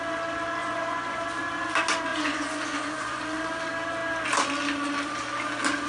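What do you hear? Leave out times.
Electric vertical juicer running on carrots: a steady motor hum whose pitch dips slightly now and then as it takes the load, with a few sharp cracks as carrot sticks are crushed in the chute.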